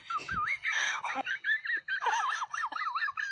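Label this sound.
laughter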